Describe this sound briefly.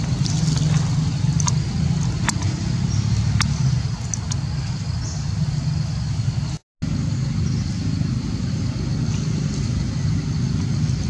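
Steady low motor rumble with scattered sharp clicks and ticks over it.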